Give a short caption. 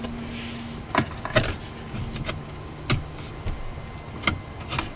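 Plastic interior trim panel being handled and pressed back into place on the console: a scattered series of light clicks and knocks, over a faint steady hum.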